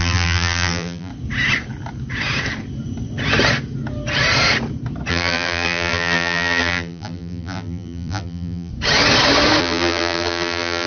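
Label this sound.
RC truck motor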